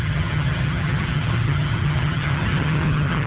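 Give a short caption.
Jet airliner engines running loud and steady.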